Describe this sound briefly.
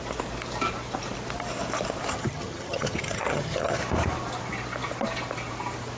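Irregular clicks and knocks heard underwater in a fish tank.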